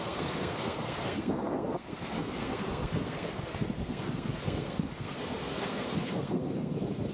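Wind buffeting the microphone, mixed with water rushing and splashing along the hull of a sailboat moving under sail through the waves.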